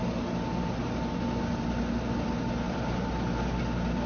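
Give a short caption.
Keisei 3000 series electric train standing at a stop signal, heard from inside a passenger car. A steady hum of its on-board electrical equipment.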